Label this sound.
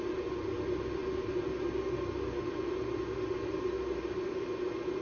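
induction heater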